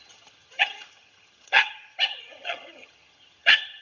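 Welsh Terrier puppy barking: five short, sharp, high yapping barks a second or less apart, the second and the last the loudest.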